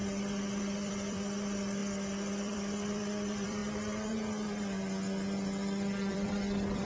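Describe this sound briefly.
Quadcopter's electric motors and propellers whining at a steady pitch, heard from the craft's own onboard camera.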